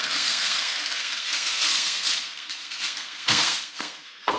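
Aluminum foil being pulled off its roll with a continuous crackling rustle. Two sharper, louder crackles come near the end as the sheet is handled and torn off.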